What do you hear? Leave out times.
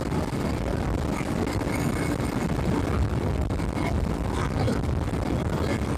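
1972 Moto Guzzi Eldorado police motorcycle's V-twin, enlarged to nearly 1000cc, running steadily under way, mixed with heavy wind noise on the microphone.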